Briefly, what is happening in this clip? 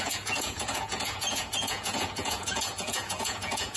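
Hydraulic shop press running with a fast, dense clatter as its ram is worked down onto a seized piston in a Rootes 1600 engine block.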